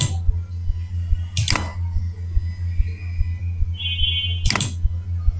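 Three sharp computer mouse-button clicks, spaced about one and a half to three seconds apart, over a low steady hum.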